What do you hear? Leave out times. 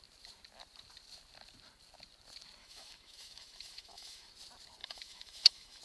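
Soft, irregular hoofbeats of a sorrel Paint gelding jogging and loping on grass, with light creaks and ticks of saddle tack, over a steady high-pitched hum.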